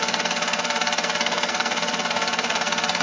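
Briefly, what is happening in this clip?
Film-loop projector running, its motor giving a steady hum made of several fixed tones that never changes.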